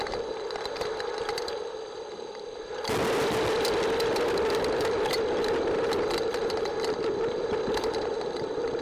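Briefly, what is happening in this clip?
Heavy rain falling steadily, dense with sharp ticks of drops striking close by, over a steady low drone.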